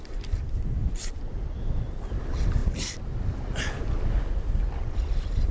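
Wind buffeting the microphone over open sea chop, with a few brief splashes of water.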